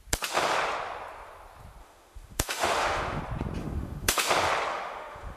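Three shots from a Stallard Arms JS9 9mm pistol firing lacquered steel-cased ammunition, about two seconds apart. Each shot is followed by a long fading echo.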